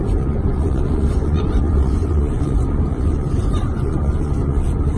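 Steady low rumble of a car driving, heard inside the cabin.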